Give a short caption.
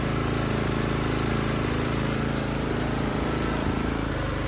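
Honda HS760 tracked snowblower's small petrol engine running steadily.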